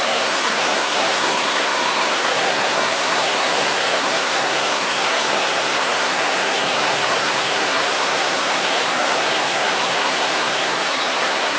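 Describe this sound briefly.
Waterfall.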